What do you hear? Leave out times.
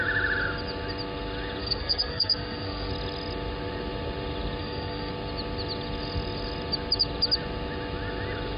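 Night ambience at a waterhole.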